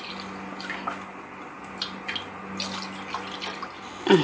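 Milk being poured into a pan, a faint liquid trickle with a few light clicks.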